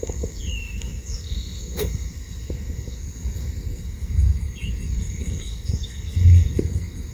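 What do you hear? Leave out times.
Small capacitor-powered electric motor and propeller of a free-flight model plane whining.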